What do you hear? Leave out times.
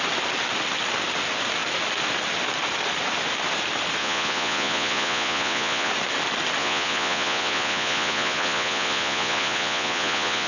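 Heavy tropical rain.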